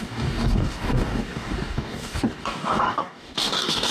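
A cardboard box being handled and its contents rummaged through: irregular knocks and rubbing of cardboard, with plastic folders and a decorative tin shifting and clinking, and a rustle near the end as the tin is lifted out.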